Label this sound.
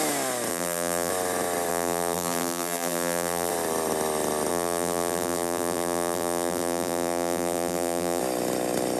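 chainsaw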